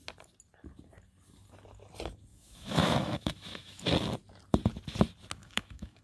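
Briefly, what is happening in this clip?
A Maine Coon cat chewing and crunching breaded fried chicken.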